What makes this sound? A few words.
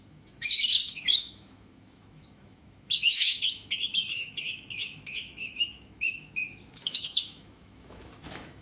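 lovebird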